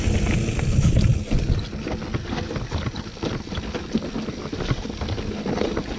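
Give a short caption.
Giant Anthem mountain bike riding a dirt trail: tyres rolling over rough ground, with frequent rattles and knocks from the bike over bumps and wind rumble on the microphone.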